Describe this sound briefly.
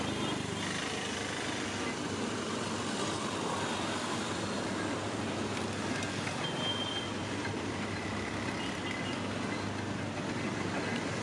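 Sugarcane juice crushing machine running steadily, its gears and rollers turning.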